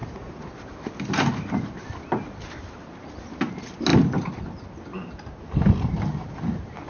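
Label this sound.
dog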